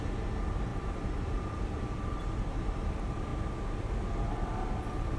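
Steady machine-shop hum: a low rumble with a couple of faint, steady whining tones, from the powered-up CNC milling machine and the shop equipment around it.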